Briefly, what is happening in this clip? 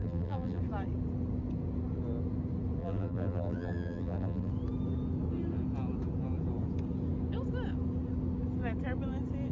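Jet airliner cabin noise: a steady low roar with a constant hum that does not change, and faint voices over it.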